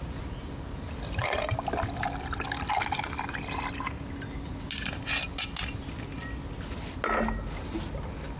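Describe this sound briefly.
Chunks of ice clinking and knocking into a thick glass beer mug, a long run of sharp clinks. Later, whisky is poured over the ice, with a faint rising filling tone.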